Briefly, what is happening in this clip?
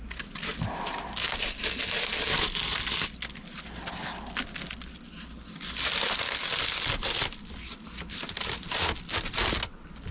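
Thin, water-stained RV ceiling paneling being cut and pulled back by hand.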